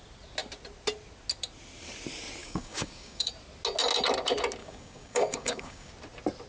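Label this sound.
lawnmower engine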